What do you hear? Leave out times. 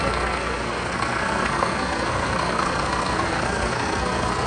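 Mercedes Axor skip truck's diesel engine idling steadily.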